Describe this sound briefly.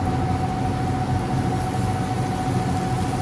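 A knife chopping through a potato onto a wooden cutting board.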